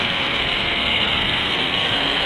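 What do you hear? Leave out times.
E-sky Big Lama coaxial RC helicopter's electric motors and rotors heard from a camera on board: a loud, steady high-pitched whine with a fainter lower whine beneath it, both pitches drifting slightly up and down, over rushing rotor wash.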